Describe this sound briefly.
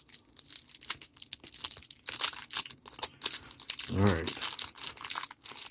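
Clear plastic wrapper on a pack of baseball cards crinkling and tearing as hands unwrap it, a busy crackling rustle with many small clicks.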